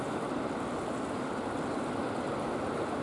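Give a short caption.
Steady wash of waves and rippling water at the river mouth, even and unbroken, with no distinct bird calls.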